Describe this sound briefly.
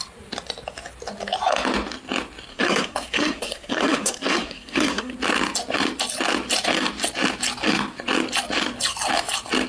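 Hard ice cubes being bitten and chewed close to the mouth: a fast, uneven run of sharp, brittle crunches.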